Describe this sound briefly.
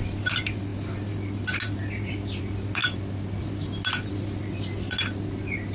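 Metal spoon clinking against a glass bowl and glass baking dish while tomato passata is dabbed on.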